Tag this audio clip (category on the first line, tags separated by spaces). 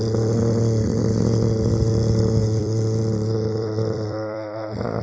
Speech > Solo speech
angry annoyed frustration grr grumpy human